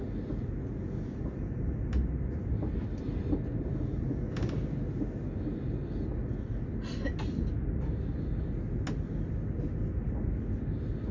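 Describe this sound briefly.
Passenger train running, heard from inside the carriage.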